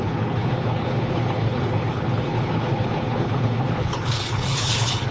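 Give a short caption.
Kitchen handling at a counter.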